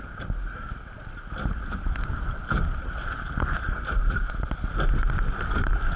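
Kayak paddle strokes dipping and splashing in fast-flowing creek water, an irregular series of splashes that grow louder in the second half, with water rushing past the hull and wind rumbling on the microphone.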